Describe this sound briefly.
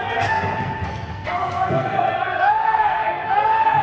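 Voices shouting and calling in a large sports hall, carrying on throughout, with the occasional knock of a futsal ball struck on the hard court.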